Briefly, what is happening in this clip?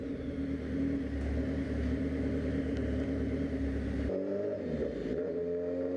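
2005 Kawasaki ZX-10R's 998 cc inline-four with a Voodoo aftermarket exhaust running on a chassis dyno. It idles with a couple of short throttle blips.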